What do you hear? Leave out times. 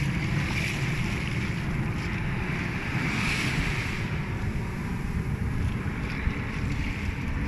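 Small waves washing up onto a sandy beach and drawing back.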